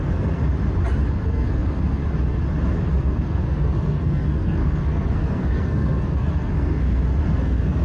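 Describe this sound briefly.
Cabin noise of a TGV Euroduplex running at high speed on a high-speed line.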